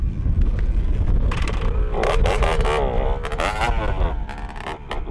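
Kawasaki 60 cc two-stroke motocross bike being push-started. From about a second in, the rolling wheel turns the engine over and it sputters and pops for a few seconds without catching, which the owners put down to a clogged fuel line after years of standing. Heavy wind noise on the microphone throughout.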